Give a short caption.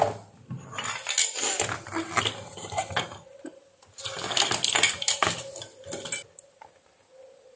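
Handling noise on a workbench.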